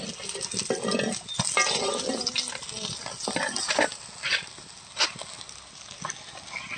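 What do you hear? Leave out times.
Small parrotfish frying in oil in a pan, sizzling, while a metal spatula scrapes and taps against the pan in many irregular strokes.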